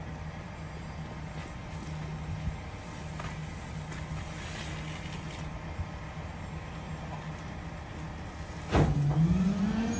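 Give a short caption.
Garbage truck's diesel engine idling.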